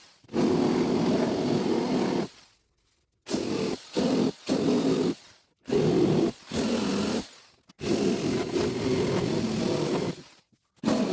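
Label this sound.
rotary tool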